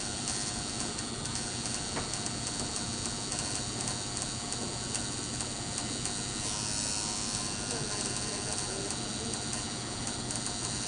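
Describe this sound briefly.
Electric tattoo machine buzzing steadily as its needle works on the skin of a forearm.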